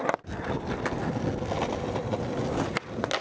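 Skateboard wheels rolling over an asphalt street, a steady coarse rumble, with a few sharp clacks of the board against the ground.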